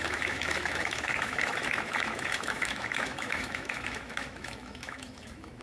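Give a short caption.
Audience clapping.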